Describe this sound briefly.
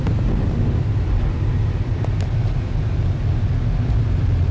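Excavator's diesel engine running loud and steady with a deep, constant hum, heard from inside the operator's cab while the machine pushes ore with its bucket.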